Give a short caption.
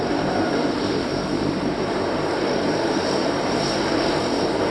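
Turboprop aircraft engines running steadily as planes taxi.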